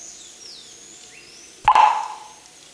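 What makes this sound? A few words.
phone notification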